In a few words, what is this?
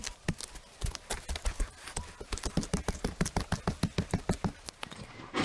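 hand saw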